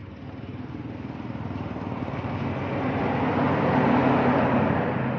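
A motor vehicle engine running, growing steadily louder to a peak about three and a half seconds in and then easing off slightly.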